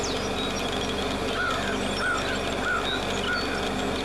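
A bird gives four short, arched calls, about two every second, starting about one and a half seconds in, with a few faint high chirps near the start. Under it runs a steady hum of the camera's own operating noise picked up by its built-in microphone.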